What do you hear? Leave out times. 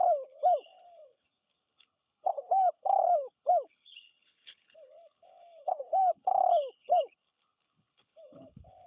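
Spotted dove cooing, set out as a decoy to call in wild doves.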